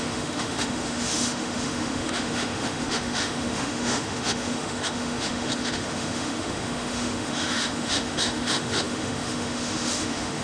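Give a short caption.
Onoto fountain pen nib scratching across paper in short, faint strokes.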